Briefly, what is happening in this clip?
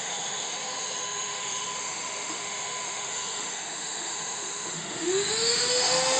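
Heat gun blowing hot air with a steady fan hiss.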